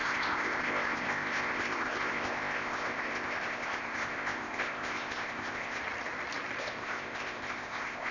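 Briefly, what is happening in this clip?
Audience applauding steadily and at length, a dense, even patter of many hands clapping.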